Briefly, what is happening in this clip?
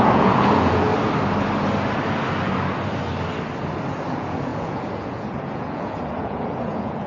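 Street traffic noise.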